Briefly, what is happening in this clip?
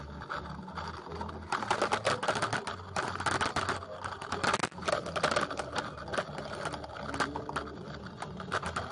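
A bicycle rattling over a rough dirt street: a dense, continuous run of small clicks and knocks, with voices of people in the street.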